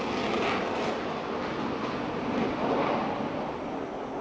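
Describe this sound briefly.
Loud jet aircraft noise: a continuous roar that swells and eases.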